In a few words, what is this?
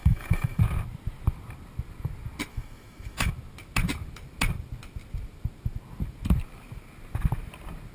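paintball marker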